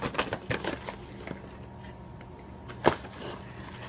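Small cardboard mini-pie box and its wrapper being handled and opened: a quick run of small crackles and clicks in the first second or so, then quieter rustling with one sharp click about three seconds in.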